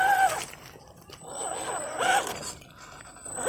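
Whine of a 1:10 RC rock crawler's brushed 540 motor and geartrain in short throttle bursts while crawling over rocks. The pitch wavers up and down with the load, and it goes quieter between bursts.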